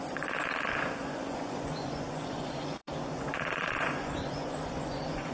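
Great spotted woodpecker drumming on a dead tree stub: two short rolls of rapid strikes, about three seconds apart, each swelling and fading. Faint bird chirps sound in the background.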